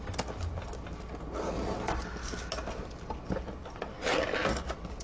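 Utility knife cutting the seal on a small cardboard box, with cardboard scraping and handling and a few sharp clicks; a short, louder scrape comes about three and a half seconds in.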